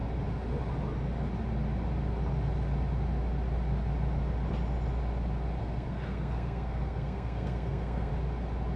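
JR West 221 series electric train heard from inside the carriage, rolling slowly into a station and coming to a stop: a steady low hum and rumble with a few faint ticks.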